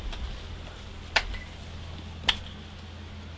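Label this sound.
footsteps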